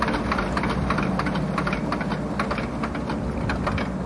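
A steady low engine hum with quick, irregular light clicks over it. The clicks thin out near the end.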